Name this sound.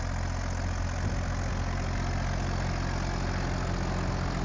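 tractor engine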